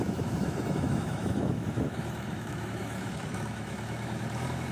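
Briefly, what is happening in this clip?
Diesel engines of a JCB backhoe loader and an HMT tractor running together. The engine note rises and falls several times as the loader works its bucket.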